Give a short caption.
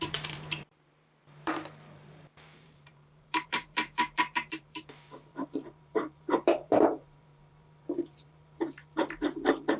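Small metal machine-gun parts being handled: scattered clinks and knocks.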